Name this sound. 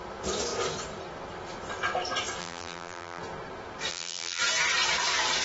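pouring water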